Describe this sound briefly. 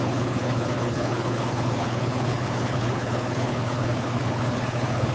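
Vibratory finishing bowl running, a steady hiss of wet cone-shaped finishing media churning around a crankshaft over a low machine hum.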